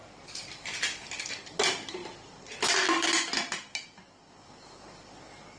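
Aluminium pressure cooker lid being set on and closed: a run of metal clanks and clatters, loudest about one and a half seconds in and again about two and a half seconds in, with a short metallic ring.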